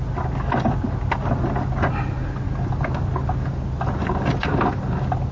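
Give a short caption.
Scattered light knocks and clicks of a Chevy 5.3 Vortec V8's plastic intake manifold being worked loose by hand, over a faint steady low hum.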